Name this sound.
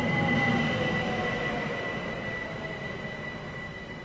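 electric train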